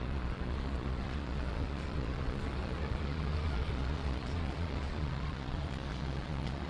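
Steady city traffic noise: a constant low rumble of road vehicles.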